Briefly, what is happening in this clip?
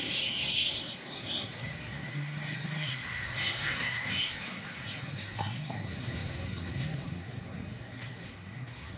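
Budgerigars chirping and chattering in short bursts.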